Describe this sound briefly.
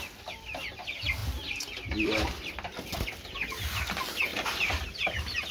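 A flock of young broiler chickens peeping continuously: many short, falling chirps overlapping one another.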